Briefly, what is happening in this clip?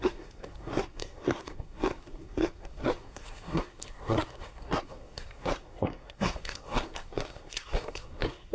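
Frozen shaved ice dusted with matcha and milk powder being bitten and chewed close to the microphone.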